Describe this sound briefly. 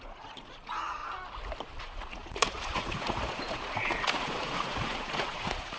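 A crowd of brown pelicans splashing and flapping in the water against a boat's hull as they scramble over bait, with a few sharp knocks.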